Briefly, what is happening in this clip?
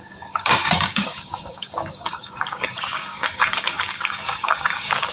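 Fish soup simmering in a pan on the stove.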